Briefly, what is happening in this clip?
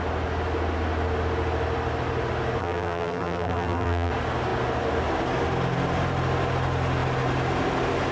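Train at a station platform, a steady low hum over running noise.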